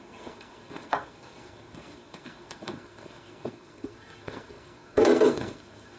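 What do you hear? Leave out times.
Kitchen prep with eggplant: a few light knocks of a knife and slices on a plastic cutting board and metal baking sheet.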